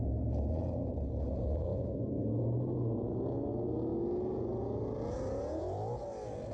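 A car engine revving up over a steady low rumble, its pitch rising for several seconds, then dropping briefly and climbing again near the end.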